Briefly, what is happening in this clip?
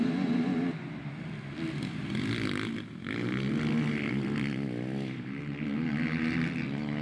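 Several racing quads (ATVs) revving hard as they pass. Their engine notes rise and fall with the throttle, swelling and fading as the bikes come and go.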